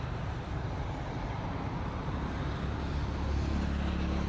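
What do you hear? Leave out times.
Motor vehicles passing.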